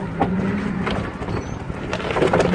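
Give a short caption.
Plastic fish crate and weigh bag being handled at a weigh-in scale.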